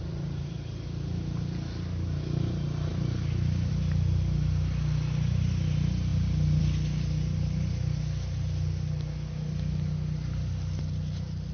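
A low, steady rumble that swells to its loudest around the middle and eases off toward the end.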